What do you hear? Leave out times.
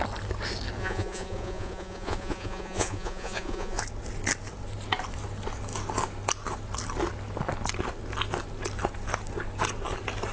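Close-miked biting and chewing of crisp-crusted Xinjiang baked buns (kao baozi), with many small crunches and crackles of the crust, over a steady low hum.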